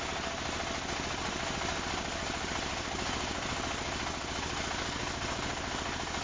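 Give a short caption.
Engine-driven band sawmill running, its blade cutting rain tree (saman) wood into planks.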